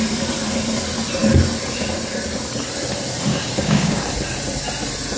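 Kitchen faucet running steadily into a plastic pitcher, filling it with cold water, with a soft thump about one and a half seconds in and a few light knocks later.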